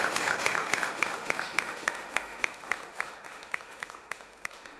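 Audience applauding. The full applause thins out within the first second or so, leaving sparse, steady claps at about three a second.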